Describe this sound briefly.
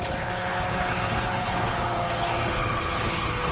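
Snowmobile engine running at a steady cruising speed, its whine holding one pitch.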